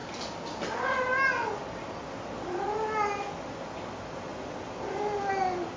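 Domestic cat meowing with its head inside a cardboard box: three drawn-out meows about two seconds apart, each rising then falling in pitch.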